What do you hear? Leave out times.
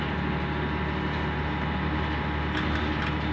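Scania N113DRB double-decker bus under way, heard from the upper deck: its 11-litre six-cylinder diesel runs steadily while the body, windows and fittings rattle and creak with many short clicks.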